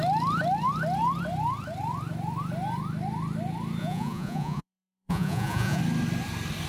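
Emergency vehicle siren yelping in rapid rising sweeps, about three a second, over the steady rumble of motorcycle and auto-rickshaw engines in traffic. The sound cuts out for about half a second around four and a half seconds in, and the siren then comes back fainter.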